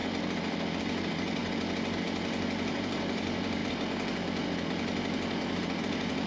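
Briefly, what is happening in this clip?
Brand-new VEVOR 43cc two-stroke mini tiller engine running with the choke off.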